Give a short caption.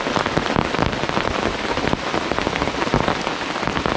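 Steady rain falling on a tarp overhead, a dense patter of many separate drops hitting it.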